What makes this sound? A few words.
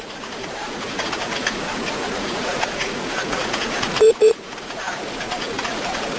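phone tone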